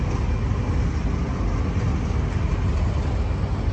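Suzuki Katana's 999 cc inline-four engine idling steadily.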